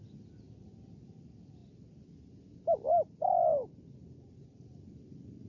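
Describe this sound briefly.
Spotted dove singing.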